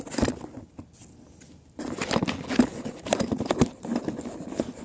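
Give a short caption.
Plastic crinkling and rustling from close handling, with scattered clicks and knocks.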